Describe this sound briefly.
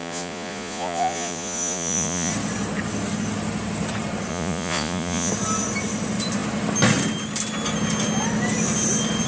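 A steady machine hum with a rushing hiss, growing a little louder.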